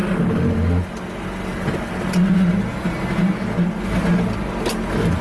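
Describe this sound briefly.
Car engines running close by, their pitch rising and falling as vehicles rev and move past.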